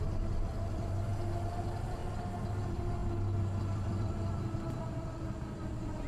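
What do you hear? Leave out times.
The 1928 SOS QL bus's 4¼-litre side-valve engine running at a steady speed, a constant engine drone.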